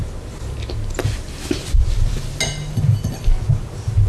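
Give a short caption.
A metal spoon clinking and scraping in a ceramic bowl of rice.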